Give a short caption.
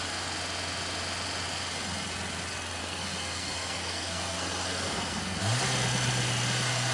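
Engine of a Mercedes-AMG GLA 45, a turbocharged 2.0-litre four-cylinder, heard from inside the cabin. It runs steadily at cruise.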